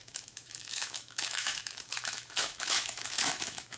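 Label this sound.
foil wrapper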